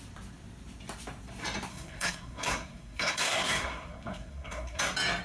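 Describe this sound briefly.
Kitchen clatter: crockery and utensils knocking and clinking against each other and the worktop.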